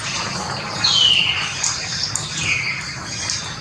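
Two high-pitched calls, each sliding down in pitch, about a second and a half apart, with a few faint clicks, over a steady high background hiss.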